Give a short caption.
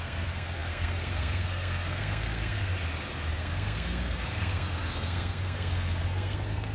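Lifted Jeep Wrangler crawling past at low speed on a dirt trail, its engine running with a steady low rumble.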